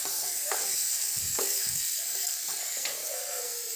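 Onions, tomatoes and dried red chillies frying in oil in an aluminium kadai, a steady sizzle, while a long spatula stirs them, scraping and knocking against the pan a few times.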